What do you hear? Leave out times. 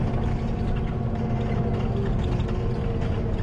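Volvo B9TL double-decker bus's engine cooling fan whining over the drone of its six-cylinder diesel as the bus drives, heard inside the upper deck: a hoover-like whine made of several steady tones.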